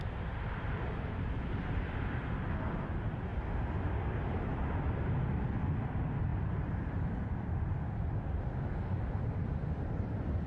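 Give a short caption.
Boeing 777-9's twin GE9X turbofans at takeoff thrust as the airliner climbs away: a steady deep jet rumble with a hiss on top.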